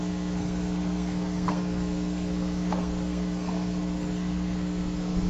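Steady electrical hum and hiss from the nest camera's audio feed, with a few faint, short high chirps or ticks.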